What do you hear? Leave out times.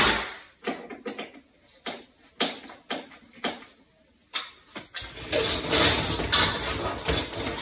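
Irregular clicks, knocks and rustling from hands and tools working on an oil boiler's burner and its flexible ribbed air hose.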